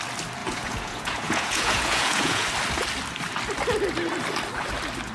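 Swimming-pool water splashing and churning as a child swims across, kicking, with irregular small splashes throughout.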